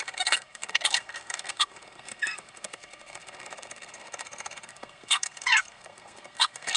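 Air bottle with a regulator being screwed by hand into a Kral Puncher Jumbo air rifle. Scattered clicks and a dense fine ticking come from the turning threads and fitting, and several short squeaks near the end come from the parts rubbing as the bottle tightens.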